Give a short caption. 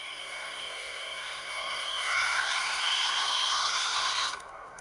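A cordless drill spins up a bicycle wheel by its axle.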